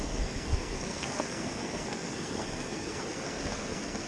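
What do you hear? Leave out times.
Steady rush of a flowing river, with wind buffeting the microphone in low rumbles.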